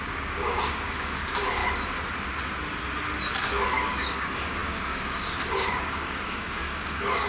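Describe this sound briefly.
A dog barking repeatedly, in separate single barks, over a steady low hum.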